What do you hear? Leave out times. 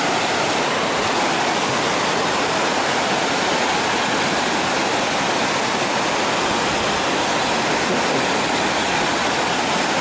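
Creek water rushing steadily where it spills over a small weir, an even, unbroken wash of noise.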